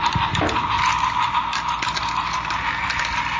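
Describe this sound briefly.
Several battery-powered motorized Thomas toy engines running together, their small electric motors and gears giving a steady high whir, with a few light clicks.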